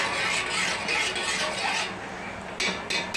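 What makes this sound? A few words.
spoon stirring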